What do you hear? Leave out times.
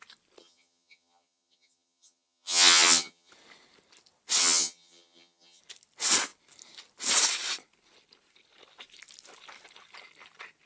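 Chewing a mouthful of black bean sauce noodles (zhajiangmian): many soft, wet mouth clicks and smacks.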